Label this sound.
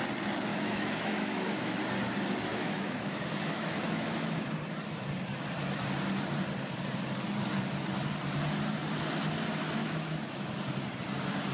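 truck engine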